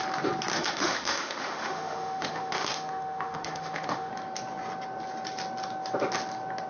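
Soft plastic cookie package crinkling and crackling as it is handled and its peel-back resealable tab is opened, busiest in the first second or so and again near the end.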